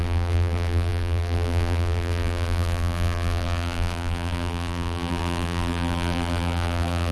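Motor cruiser's engines running steadily under way, a low drone mixed with the rush of wind and water past the boat.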